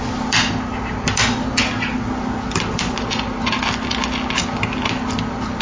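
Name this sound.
spudger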